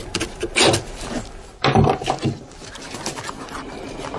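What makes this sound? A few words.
dove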